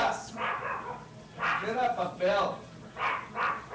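A dog barking and yipping in a quick series of short barks, with a brief lull about a second in.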